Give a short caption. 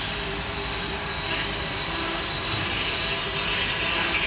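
Motors of a uPVC lock-hole milling machine running with a steady whine, growing gradually louder.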